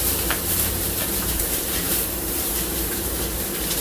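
Gloved hands rubbing texturizer cream through short hair, a faint rustling with a few light clicks near the start, over a steady low background hum.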